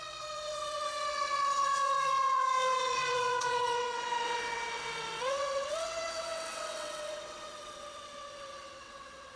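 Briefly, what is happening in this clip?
Fire engine siren wailing.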